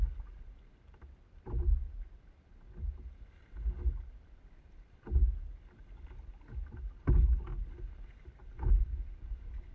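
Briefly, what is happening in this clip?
Canoe paddle strokes.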